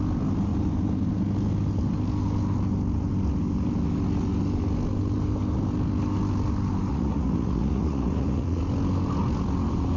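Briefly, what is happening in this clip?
Onboard sound of a racing kart's engine running hard at race speed, with wind and road hiss.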